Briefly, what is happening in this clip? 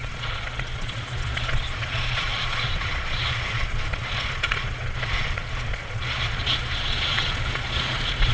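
Trek Fuel EX 8 full-suspension mountain bike running fast down a dirt forest trail: steady tyre and trail noise with knocks and rattles from the bike over bumps.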